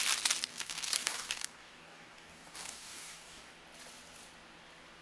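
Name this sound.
plastic bag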